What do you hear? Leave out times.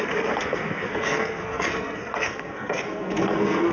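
Steel passenger coaches rolling past close by, their wheels rumbling on the rail with a run of sharp, irregular clicks and knocks as the trucks cross rail joints.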